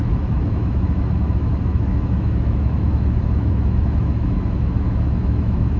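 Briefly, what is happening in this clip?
Steady road noise of a car cruising at highway speed, heard from inside the cabin: a constant low rumble of tyres and engine, with a faint steady high whine.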